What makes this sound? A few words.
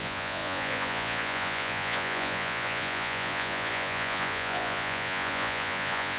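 rain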